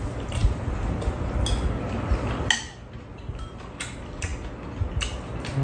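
Metal spoons and chopsticks clinking and scraping against bowls during a meal, in scattered light clicks, the sharpest about two and a half seconds in.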